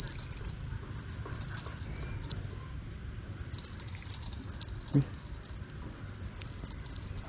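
Insects trilling in a high-pitched buzzing chorus that comes in phrases of one to two seconds with short gaps, over a low rumble. There is a soft knock about five seconds in.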